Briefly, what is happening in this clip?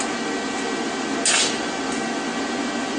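Several short taps and scrapes of a used 7018 stick electrode, its tip capped with slag, against the steel workpiece as the welder tries to restrike the arc.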